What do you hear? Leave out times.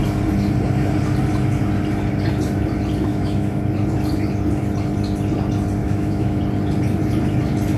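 Aquarium pump and filter humming steadily.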